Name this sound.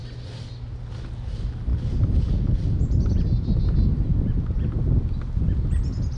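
bird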